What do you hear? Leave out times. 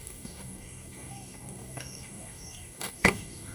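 Yard ambience.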